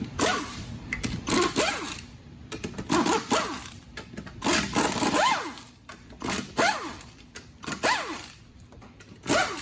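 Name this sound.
impact wrench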